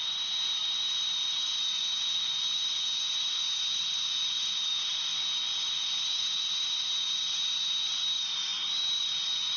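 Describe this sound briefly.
Brazing torch flame burning steadily as it heats a copper refrigerant-line joint for brazing: a loud, even hiss with a steady high whistle over it.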